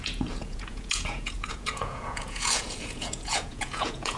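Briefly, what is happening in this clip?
A person chewing and biting into crunchy fried fish: irregular crisp crunches and wet mouth sounds, with a few sharper crunches scattered through.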